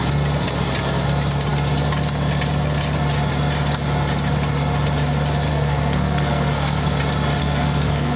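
Pronar tractor's diesel engine running at a steady pace while pulling a seed drill through ploughed ground, a constant loud hum.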